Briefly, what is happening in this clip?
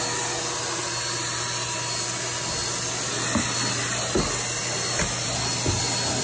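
Eureka Maxima vacuum cleaner running steadily, its floor nozzle being pushed over carpet, with a steady motor hum and whine.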